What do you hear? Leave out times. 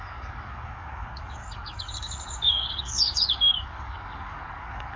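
Small birds chirping and singing in short bursts, over a steady low rumble.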